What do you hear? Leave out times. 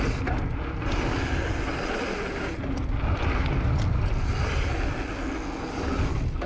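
Steady low wind rumble on a helmet-mounted GoPro's microphone, with road and traffic noise and a few light clicks.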